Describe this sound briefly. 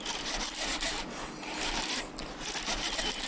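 Fishing reel being cranked to bring in a hooked fish.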